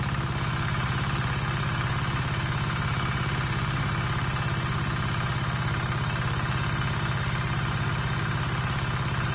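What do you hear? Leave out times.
A steady machine drone, engine-like, that holds the same pitch and level throughout, with a strong low hum and many fixed tones above it.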